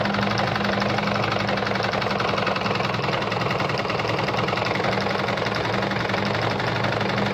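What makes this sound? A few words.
sewing machine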